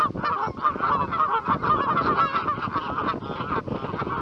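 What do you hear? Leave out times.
Flock of Canada geese honking.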